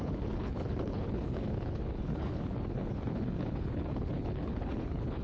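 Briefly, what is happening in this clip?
2001 Kawasaki ZRX1200R's carbureted inline-four engine accelerating.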